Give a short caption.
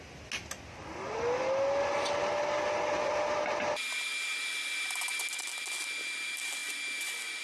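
Stick (arc) welding of a small fitting: the arc crackles and spits irregularly over a steady high whine.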